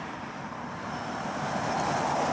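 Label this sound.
road traffic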